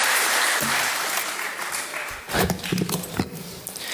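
Audience applause, dying away after about two seconds, followed by a few words from a low voice.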